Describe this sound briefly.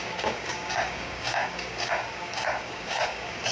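Kitchen knife chopping celery on a thick wooden cutting board. A few scattered knocks come first.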